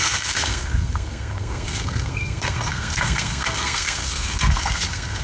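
Friesian horse pawing and stepping in a shallow rain puddle, water splashing and sloshing in irregular strokes with sharp knocks, over a steady low rumble.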